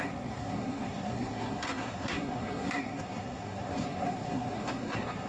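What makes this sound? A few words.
heater fan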